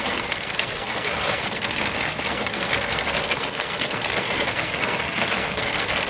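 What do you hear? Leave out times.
Hail and rain pelting a truck's windscreen and cab roof, heard from inside the cab as a dense, steady patter of many small impacts.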